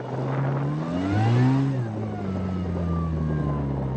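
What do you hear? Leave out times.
Rock-crawling buggy's engine pulling it up a steep rock face.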